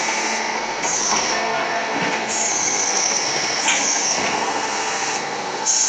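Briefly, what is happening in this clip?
MM600 terrazzo floor tile making machine running: a loud, steady mechanical hum, broken by about six high squeals that slide down in pitch, two of them drawn out.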